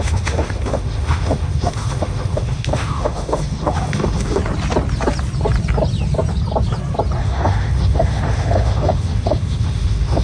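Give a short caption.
Hen clucking and her young chicks peeping, many short calls throughout: low clucks and high, quickly falling peeps. A steady low rumble runs underneath.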